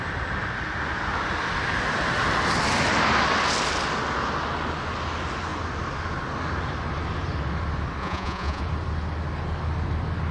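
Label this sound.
diesel locomotive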